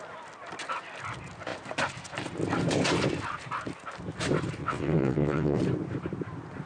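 Two bull terriers barking and yelping in play as they chase and push a large inflatable ball. Sharp slaps and scrabbles come from the ball and their paws on the paving, busiest in the middle.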